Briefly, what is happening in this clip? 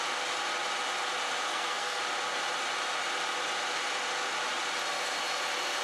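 Manual metal lathe running with a steady whine while turning a white Ertalon (nylon) bushing.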